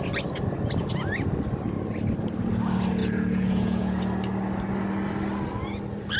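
Macaques giving short, high-pitched squeaks every second or so over a low road rumble, the loudest near the end. An approaching motorcycle's engine hums steadily from about halfway through.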